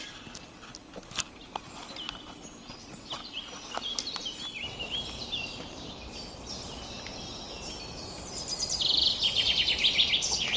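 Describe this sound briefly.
Woodland birds singing and calling.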